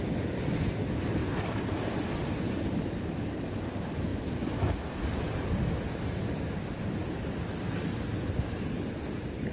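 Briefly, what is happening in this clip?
Irish Sea waves breaking and washing up a concrete slipway in a steady surging wash, with wind rumbling on the microphone.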